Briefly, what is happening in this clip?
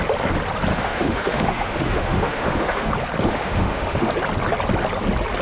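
Water and wind rushing around a small fishing boat on the water.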